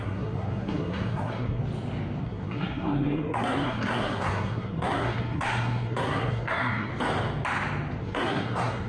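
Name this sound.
table tennis ball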